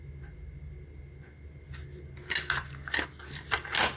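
Plastic cassette cases being handled, with a run of clicks and clatters starting about halfway in and loudest near the end, after a near-silent first half.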